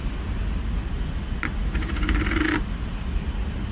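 Stainless steel ball valve parts handled during disassembly: a sharp click about one and a half seconds in, then a brief rapid rasp as the PTFE seat ring is worked out of the valve body.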